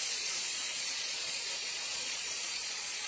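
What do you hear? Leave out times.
Steam hissing steadily from the EIR 21 steam locomotive's cylinder drain cocks as the engine moves along the track.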